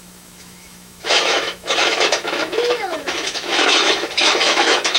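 Rustling and rattling as a toddler rummages through a cardboard box of plastic building bricks, in several bouts starting about a second in, with a brief squeaky glide partway through.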